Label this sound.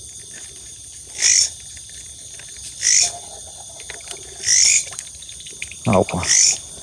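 animal call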